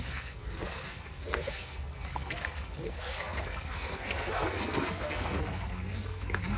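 Shallow river water splashing and sloshing as a bathing elephant lying in it is scrubbed by hand, over a steady low rumble.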